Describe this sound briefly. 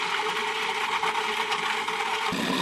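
Food processor motor running steadily at speed, its blades puréeing chicken liver pâté mixture.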